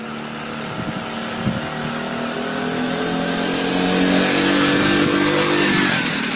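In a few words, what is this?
motorised bicycle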